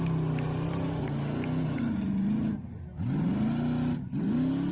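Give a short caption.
Lifted 4x4 truck's engine pulling hard through a mud pit.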